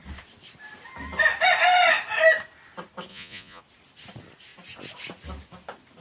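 A rooster crowing once, a call of a little over a second starting about a second in. Light rustling and shuffling clicks follow.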